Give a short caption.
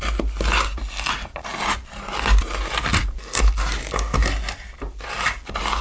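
Chef's knife cutting raw sweet potato on a wooden cutting board, each stroke a crisp crunch through the firm flesh.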